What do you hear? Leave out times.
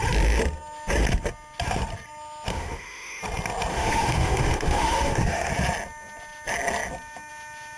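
Onboard sound of an electric 2.2-scale RC rock crawler (ARC chassis, twin Tekin FXR speed controls) crawling over rocks. Its motors whine with steady tones, and the chassis and tyres knock and bump against the stones.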